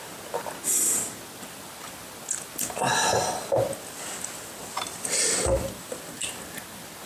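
Dinner-table sounds: a sip from a glass, then scattered light clicks and knocks of a glass and chopsticks on dishes and the wooden table, with one dull thud about five and a half seconds in.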